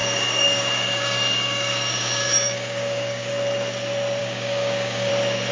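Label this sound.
table saw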